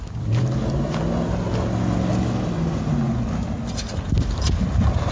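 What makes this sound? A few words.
pickup truck engine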